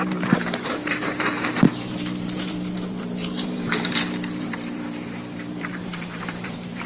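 Quick pattering footsteps on a dirt trail from a running Rhodesian Ridgeback puppy and the person following it, with one sharp knock about one and a half seconds in. A steady low hum runs underneath.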